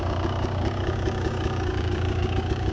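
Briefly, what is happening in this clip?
Beta enduro motorcycle engine revving in repeated bursts under load on a steep rocky climb, its pitch rising and falling over and over.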